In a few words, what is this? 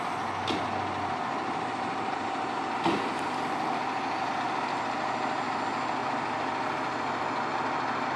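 fire engine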